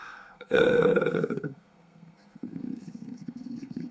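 A man's drawn-out hesitation "uh", held at one pitch for about a second, followed by faint low noise.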